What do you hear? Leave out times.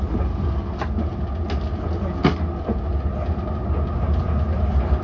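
Docklands Light Railway train running along the track, heard from inside the carriage: a steady low rumble with a steady hum over it, and a few sharp clicks.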